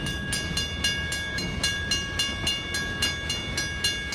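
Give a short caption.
Freight cars rolling past a grade crossing, their wheels clicking over rail joints in a quick, even rhythm over a low rumble. The crossing's warning bell rings on in a steady high tone above it.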